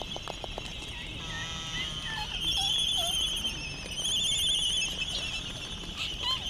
United States Minor Outlying Islands - Laysan albatross dancing ...
Laysan dancing ... Sand Island ... Midway Atoll ... open lavaier mics on mini tripod ... background noise and voices ...